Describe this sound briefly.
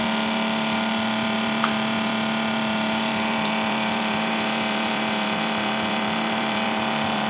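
Small 6-volt hobby DC motor of a mini fume extractor spinning its propeller, running with a steady hum.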